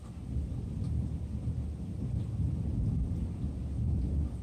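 Thunder rolling overhead: a deep rumble that swells within the first second and keeps rumbling on. Light rain sounds faintly behind it.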